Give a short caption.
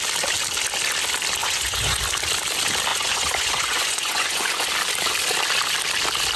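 Chicken wings deep-frying in a wok of hot oil: a steady, loud sizzle while the wings are lifted out with a wire strainer.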